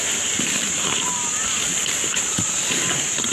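Komodo dragons feeding together on a carcass: quiet, scattered crunching and knocking as they tear at it, with a few sharper knocks about two seconds in, over a steady high hiss.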